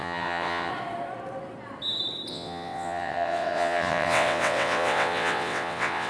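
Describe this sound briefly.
Indoor volleyball rally in an echoing gym: the ball being hit and bouncing while players shout and call out.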